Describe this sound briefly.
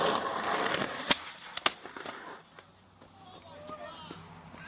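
Skateboard wheels rolling loudly over rough concrete.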